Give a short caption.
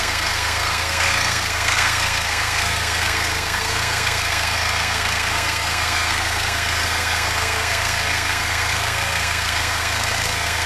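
Freshly swapped Subaru Outback 2.0-litre boxer diesel engine starting up on its fourth attempt and settling into a steady idle.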